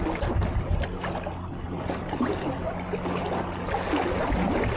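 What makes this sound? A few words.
sea water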